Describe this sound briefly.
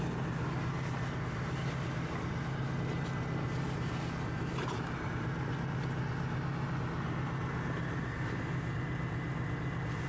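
Small plug-in car heater/defroster fan blowing steadily against the windscreen, over the car's engine running at idle. A few brief clicks and rubbing from the phone being handled.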